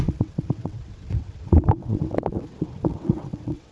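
Hard plastic clicks and knocks as a TRS-80 Pocket Computer is pushed and seated into its printer/cassette interface. There are irregular runs of sharp clicks with a few duller thumps, mostly in the first second and again around two seconds in.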